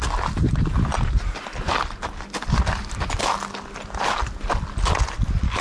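Footsteps crunching on loose lava rock and cinder gravel, uneven steps at a walking pace over a low rumble.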